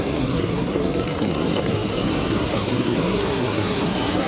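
Ocean surf breaking and washing around, with wind buffeting the microphone: a loud, steady rush of noise.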